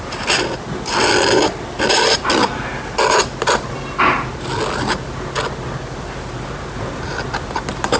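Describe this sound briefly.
Palette knife scraping and spreading wet acrylic paint across a canvas pad in many short, irregular strokes, some louder than others.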